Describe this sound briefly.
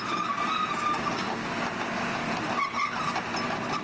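Caterpillar D4G crawler dozer's diesel engine running under way, with recurring high squeals from the steel tracks.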